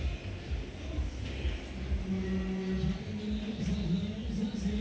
Volkspark Hasenheide, Berlin, Deutschland - Volkspark Hasenheide, Berlin - Maifest (fun fair) ambience
Volkspark Hasenheide, Berlin - Maifest (fun fair) ambience. [I used the Hi-MD recorder Sony MZ-NH900 with external microphone Beyerdynamic MCE 82]
Berlin, Germany, 20 May 2012